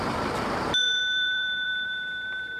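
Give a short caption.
Steady outdoor street noise with a few light clicks.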